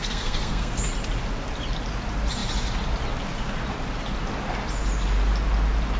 Brussels, Avenue Molière, light rain, birds and a plane
Its sometimes even more beautiful when nothing happens..
PCM-D50, SD-MixPre, Rode NT4.
Forest, Belgium, 2 August